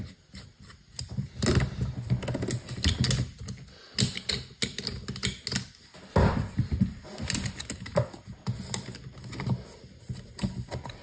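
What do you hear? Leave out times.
Manual can opener driven by a Milwaukee cordless drill, clattering and clicking fast and unevenly as it cuts around the can's rim.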